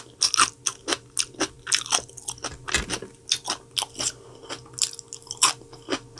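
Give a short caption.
A person chewing crunchy salad vegetables and fruit.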